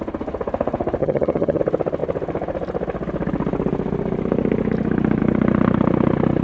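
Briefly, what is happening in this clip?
Kamov Ka-32 coaxial-rotor helicopter flying past with a water bucket slung beneath it.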